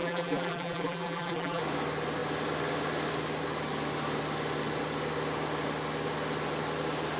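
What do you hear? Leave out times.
Steady, unchanging mechanical drone of a running engine or motor.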